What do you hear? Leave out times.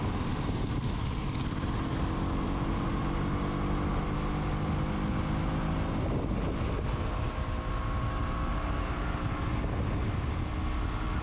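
KTM Duke motorcycle's single-cylinder engine pulling hard through the gears.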